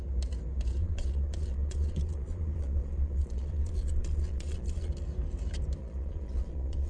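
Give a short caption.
Light, irregular clicking and scratching, many small ticks in uneven clusters, over a steady low hum.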